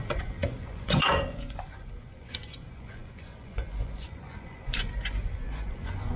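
Socket wrench clicking and knocking against the bolt and metal of a Mitsubishi Montero Sport's rear suspension while a rubber bump stop is bolted on. One sharp metallic clank with a short ring comes about a second in.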